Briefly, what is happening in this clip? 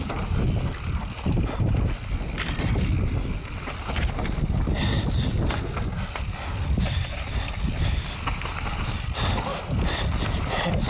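Wind on the microphone with a steady low rumble and many scattered knocks and rattles, as from a bicycle being ridden fast over rough ground.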